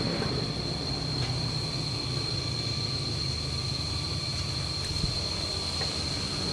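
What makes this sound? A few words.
engine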